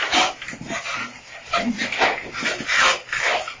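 Felt-tip marker squeaking and scraping across flip-chart paper in a quick series of short strokes as words are written by hand.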